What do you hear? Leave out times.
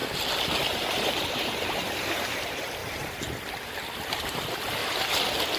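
Small sea waves washing against the shore.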